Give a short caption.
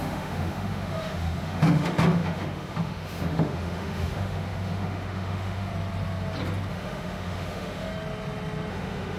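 Cat 325BL excavator's diesel engine working steadily, swelling in level in several surges as the hydraulics take load to dig and swing. A few sharp knocks stand out.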